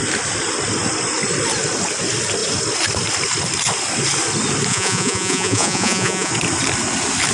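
Steady rushing of muddy water flowing along a full irrigation channel. A few short knocks sound over it.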